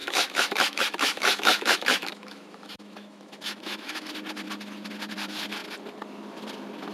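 A trigger spray bottle of cleaner squirted about a dozen times in quick succession, then a terry towel wiping and scrubbing the rubber roof with a softer, steady rubbing.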